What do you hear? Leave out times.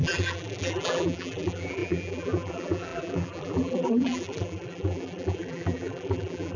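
A metal ladle stirring thick lentil-and-vegetable dalma in a metal kadai, scraping and clinking against the pan.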